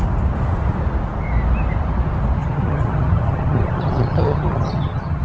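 Wind buffeting the microphone as a steady low rumble, with a few faint bird chirps.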